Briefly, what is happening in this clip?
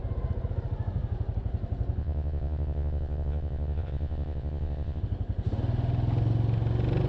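Motorcycle engine running while riding.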